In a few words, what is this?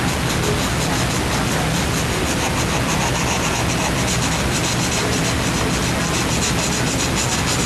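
writing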